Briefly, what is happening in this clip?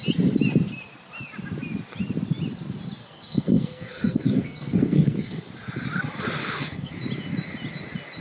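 Two dogs play-fighting, with irregular growls, grunts and scuffling that come and go in bursts.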